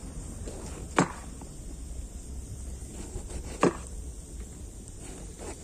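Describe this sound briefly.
Kitchen knife slicing peeled eggplant on a wooden cutting board.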